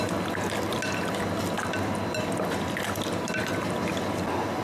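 Raw spareribs being stirred through a sticky black bean sauce in a ceramic bowl with wooden utensils: wet sounds of the sauce with light, irregular clicks of the wood against the bowl.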